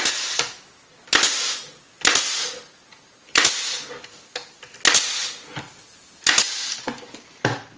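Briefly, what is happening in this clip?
Hammer tapping nails into rough-cut wooden frame strips in quick runs of strikes.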